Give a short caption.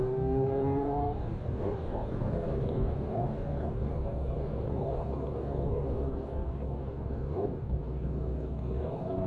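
Sport motorcycle engine with a very loud aftermarket exhaust, cruising under a steady low rumble.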